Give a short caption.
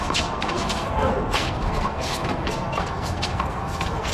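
Sneakers scuffing, squeaking and stepping on an outdoor hard handball court.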